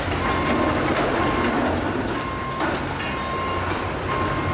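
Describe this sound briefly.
Demolition excavator's diesel engine running under load while its hydraulic crusher jaws crunch and break up a concrete bridge deck, with concrete and debris grinding and falling.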